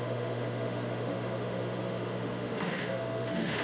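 Industrial straight-stitch sewing machine with its motor humming steadily, then two short bursts of stitching near the end as a bias strip is sewn onto the fabric.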